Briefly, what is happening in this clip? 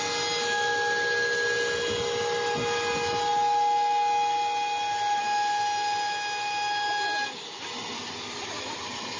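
Holztek RT1325V single-spindle CNC router cutting a wood panel: a steady high-pitched spindle whine over the noise of the bit in the board.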